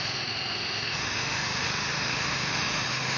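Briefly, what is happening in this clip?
Motor of a core cutter machine running steadily as its core bit is fed down into a concrete block to cut a cylindrical sample.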